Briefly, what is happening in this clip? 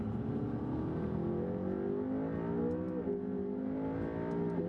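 McLaren MP4-12C Spider's twin-turbo V8 heard from inside the cabin, revving hard and changing gear: the engine note climbs through each gear.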